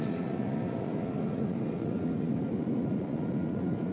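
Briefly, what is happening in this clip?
Airbus A330 jet engines spooling up to takeoff power, heard from inside the cabin.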